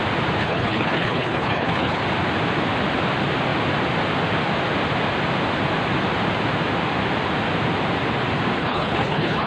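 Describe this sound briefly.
Loud, steady rush of fast-flowing river water at a dam.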